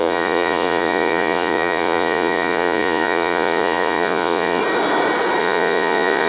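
Hydraulic forging press running with a steady drone and a thin high whine as it squeezes a hot Damascus billet.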